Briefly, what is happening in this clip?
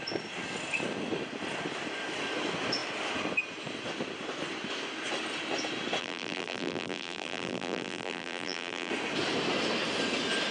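Freight train cars rolling past close by: a continuous rumble of steel wheels on rail with repeated clicking over the rail joints and a thin wheel squeal at times.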